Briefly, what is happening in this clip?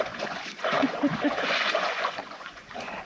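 Water splashing as a dog goes into the lake after a thrown stick and swims out.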